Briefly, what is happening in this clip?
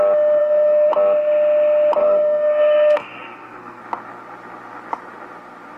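Realistic DX-302 shortwave receiver playing the NIST time-signal broadcast on 15 MHz.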